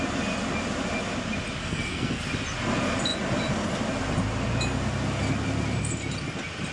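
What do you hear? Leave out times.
M88A2 Hercules recovery vehicle's diesel engine running as it is guided into position, with the heavy hoist chain hanging from its boom clinking as it sways.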